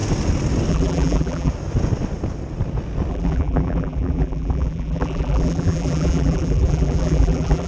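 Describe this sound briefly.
Onboard sound of a Honda-engined race kart running steadily at reduced pace under a full-course yellow, with wind buffeting the camera microphone.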